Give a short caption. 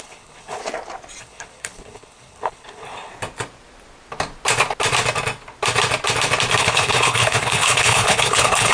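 Olivetti Lettera 22 manual portable typewriter.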